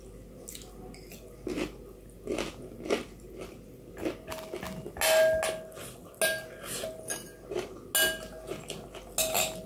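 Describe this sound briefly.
A metal spoon clinks and scrapes against a glass bowl, alternating with close-up chewing and crunching of chana chatpate, a spiced chickpea snack.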